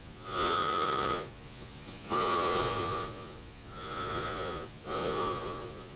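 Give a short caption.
A man breathing faintly and slowly in and out through an open mouth, about seven breaths, as he rides out the burn of a Carolina Reaper pepper.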